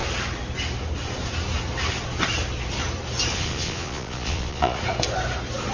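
Shuffling and light footsteps on a tile floor, with scattered soft clicks and rustles over a steady low hum.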